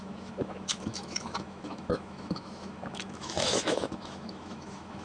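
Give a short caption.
Ripe watermelon being eaten close to the microphone.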